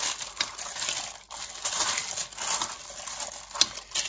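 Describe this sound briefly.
Clear plastic slow-cooker liner crinkling as raw diced beef, onion and stock are stirred inside it: a continuous rustle with irregular small clicks.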